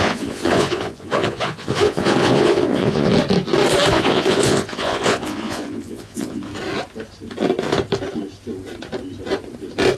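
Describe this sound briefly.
Inflated latex balloon being handled and tied off.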